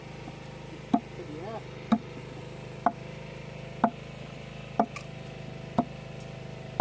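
Machete chopping a sugarcane stalk on a wooden plank: sharp chops about once a second, eight in all, over a steady low hum.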